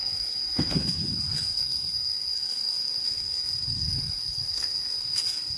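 Insects trilling in one steady, high-pitched tone, with a few soft low thuds of footsteps and camera handling.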